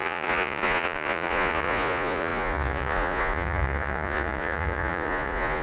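Audience applauding, the clapping gradually dying away.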